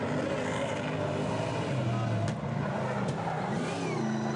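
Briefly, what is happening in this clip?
Several speedway saloon race cars running hard in a race, their engines' revs rising and falling as they lap.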